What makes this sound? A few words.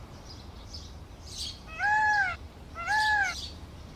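peacock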